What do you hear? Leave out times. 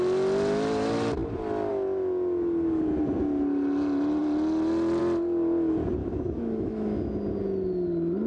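Supercar engine heard from on board a McLaren P1 following a LaFerrari.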